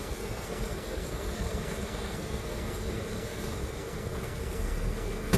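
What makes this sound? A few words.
ship engine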